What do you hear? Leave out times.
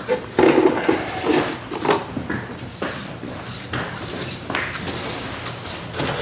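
A broom sweeping a floor: irregular brushing strokes with a few light knocks.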